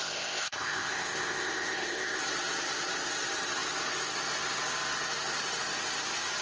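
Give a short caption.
Belt grinder running with a steel knife blank pressed against the abrasive belt.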